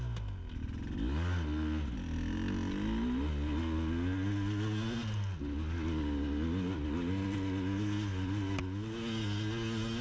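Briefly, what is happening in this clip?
A 300cc two-stroke enduro dirt bike engine working hard up a steep, loose hillside, its revs rising and falling as the throttle is worked.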